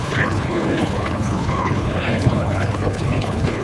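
Distant, indistinct shouts and chatter of players and sideline spectators at an outdoor soccer game, over a steady low rumble.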